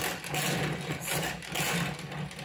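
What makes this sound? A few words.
salad spinner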